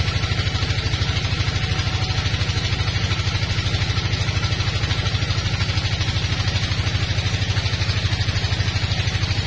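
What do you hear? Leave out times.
Sawmill band saw running and cutting through a teak log: a steady low machine drone under a constant higher hiss from the blade in the wood.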